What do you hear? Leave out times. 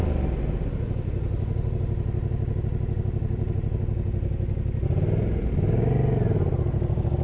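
2019 Yamaha MT-07's parallel-twin engine running through a drilled-out exhaust at low speed in traffic, its pitch rising and falling as the throttle is opened and closed.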